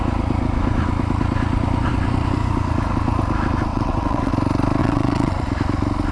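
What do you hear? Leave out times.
2021 Yamaha YZ250FX dirt bike's single-cylinder four-stroke engine running under a rider on a trail.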